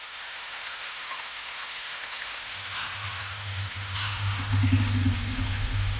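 A steady rushing hiss of water fades in from silence within about half a second, with a low hum building underneath.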